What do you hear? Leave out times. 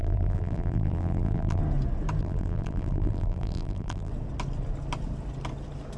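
Toyota Hilux pickup driving over a rough dirt track, heard from inside the cab: steady engine and tyre noise.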